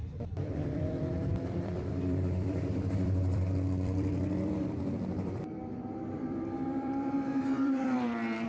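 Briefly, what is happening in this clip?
Race car engines revving and idling as cars pull out of the pit lane.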